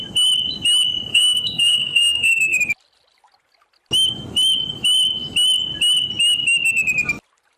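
Plaintive cuckoo singing: two loud runs of about a dozen clear whistled notes each, the notes coming faster and falling slightly in pitch toward the end of each run, with a pause of about a second between them.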